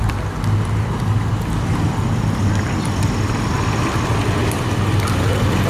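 Engine of a 1950s DeSoto sedan running at low speed as the car rolls slowly by: a steady low engine note, growing louder toward the end as it nears.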